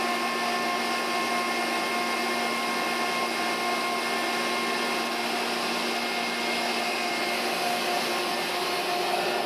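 50 HP Sullivan Palatek rotary screw air compressor, driven by an electric motor, running steadily: a loud, even hum and whine over a hiss.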